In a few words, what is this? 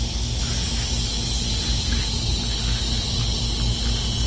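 insects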